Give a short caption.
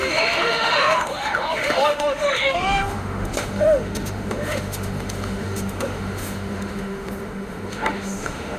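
Tennis-court ambience.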